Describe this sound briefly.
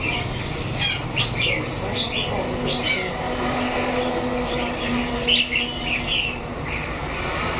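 Many caged songbirds chirping and calling at once: a dense, continuous chatter of short high chirps.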